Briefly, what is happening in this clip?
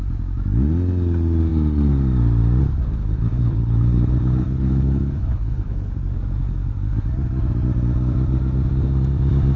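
Kawasaki ZRX1100's inline-four engine pulling away from a standstill and accelerating. Its pitch rises and falls several times as it revs through the gears, with steadier running between.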